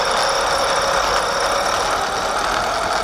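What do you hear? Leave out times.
Electric drive motor and two-speed gearbox (in high) of an Axial Wraith RC truck whining, the pitch rising and falling with the throttle.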